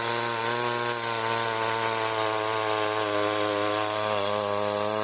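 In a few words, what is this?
chainsaw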